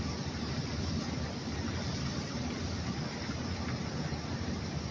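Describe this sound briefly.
Steady rushing and rumbling as a barge is unloaded by water jet: a high-pressure hose washes crushed rock and coal down the pile and the wet gravel flows and grinds across the steel hold floor, over a heavy low rumble. Two brief clatters late on.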